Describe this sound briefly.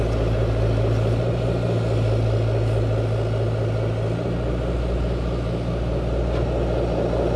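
Large radio-controlled hydraulic excavator running as it digs and loads a truck: a steady machine hum whose loudness and tone shift as the hydraulics work.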